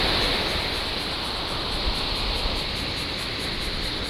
長光, Changbin Township - sound of the waves
sound of the waves